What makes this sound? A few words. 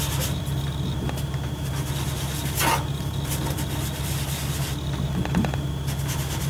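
sponge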